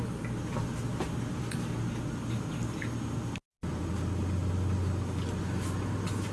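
Steady low hum of kitchen room noise with a few faint clicks and taps. The sound breaks off for an instant at a cut about three and a half seconds in, and the hum is a little stronger afterwards.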